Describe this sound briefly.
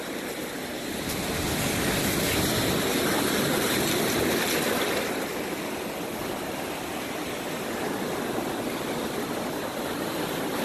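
Ocean surf washing against shoreline rocks, a steady rush that swells and eases several times, with gusts of wind on the microphone.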